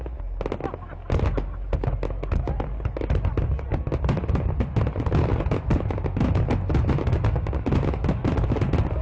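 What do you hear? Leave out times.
Fireworks display in a rapid barrage.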